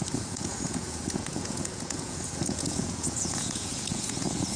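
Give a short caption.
Small campfire of dry sticks burning, with frequent sharp crackles and pops over a low rumble of the flames.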